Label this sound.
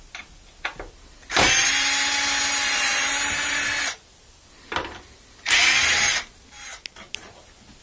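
cordless drill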